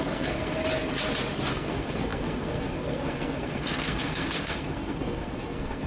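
Press photographers' camera shutters firing in quick bursts: a few clicks about a second in, then a rapid run of about eight clicks between three and a half and four and a half seconds in, over low room noise.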